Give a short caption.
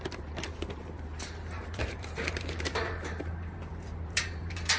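Goats eating crunchy goat treats from a hand.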